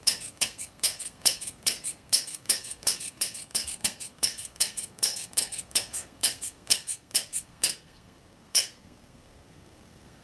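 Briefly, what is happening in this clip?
Model RMC Paradox non-compression single-cylinder gasoline engine with Ford buzz-coil ignition, flipped over by hand, firing with a sharp metallic pop each stroke.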